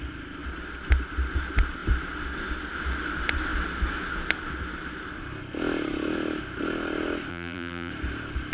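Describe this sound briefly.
Yamaha YZ250FX's single-cylinder four-stroke engine rising and falling with the throttle as the dirt bike is ridden over a dirt trail. Wind buffets the microphone, and sharp knocks come through as the bike clatters over bumps.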